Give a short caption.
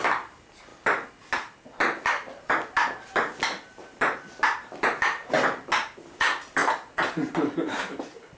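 Table-tennis rally.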